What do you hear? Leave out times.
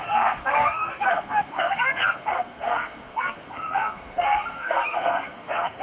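Hunting hounds baying and yipping without a break, many calls overlapping.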